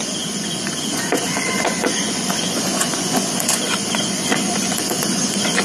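A few sharp clicks and taps from hands handling plastic and wiring at a scooter's rear number plate and mudguard, the strongest three together about one to two seconds in, over a steady high-pitched background hiss.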